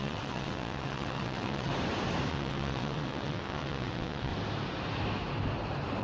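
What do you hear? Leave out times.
Surf washing onto a sandy beach, with wind buffeting the microphone.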